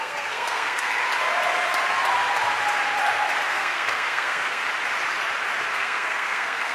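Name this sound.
applause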